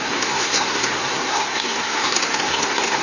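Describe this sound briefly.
Sel roti batter hitting hot ghee.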